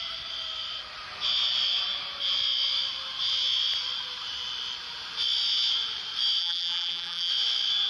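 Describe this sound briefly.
Heavy rain and rushing floodwater as a steady hiss.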